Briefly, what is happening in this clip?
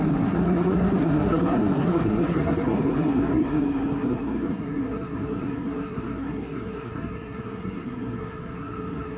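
Electric double-deck S-Bahn trains in an underground station.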